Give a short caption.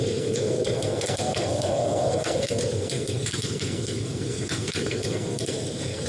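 Wood fire crackling in a fireplace.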